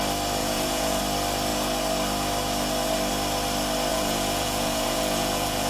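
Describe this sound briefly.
Bench grinder motor running steadily.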